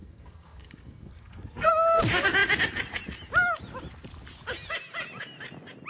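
A man shouts and plunges into cold lake water with a loud splash about one and a half seconds in, then splashes as he swims off, with more short shouts.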